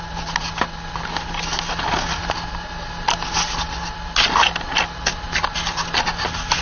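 Irregular clicks, taps and rubbing from fingers handling a small action camera, with a cluster of sharper knocks about four and a half seconds in, over a steady low hum.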